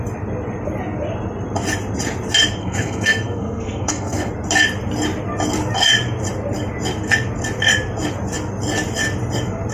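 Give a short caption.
A spatula stirring poppy seeds as they roast in a metal kadhai, clinking and scraping against the pan with a bright metallic ring.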